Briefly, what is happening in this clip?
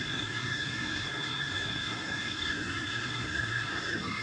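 FPV quadcopter's brushless motors whining at a steady high pitch, heard through the onboard GoPro's own audio.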